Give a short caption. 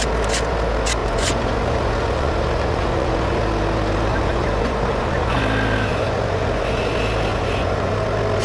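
A Bobcat skid-steer loader's diesel engine running steadily.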